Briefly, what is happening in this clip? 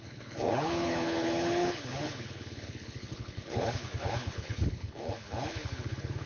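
Two-stroke chainsaw idling with the throttle blipped several times.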